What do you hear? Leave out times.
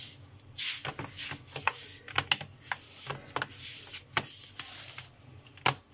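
Irregular clicks and light taps of a laptop's aluminium bottom cover being set back over the base and pressed down by hand, over a steady low hum.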